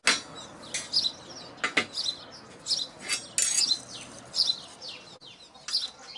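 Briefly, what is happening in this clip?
Angle grinder with an abrasive cutoff disc cutting through steel plate.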